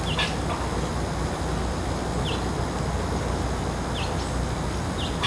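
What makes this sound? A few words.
songbird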